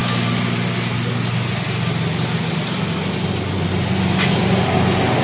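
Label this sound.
engine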